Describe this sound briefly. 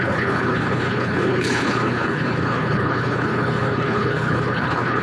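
LPG forklift engine idling steadily with the truck standing still.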